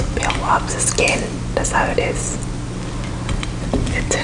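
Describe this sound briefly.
Soft close-up whispering with scattered small clicks and taps, over a steady low hum.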